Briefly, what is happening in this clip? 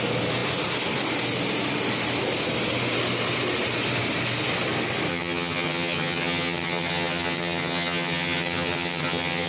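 Compressed-air gravity-feed paint spray gun hissing steadily as silver paint is sprayed onto motorcycle bodywork.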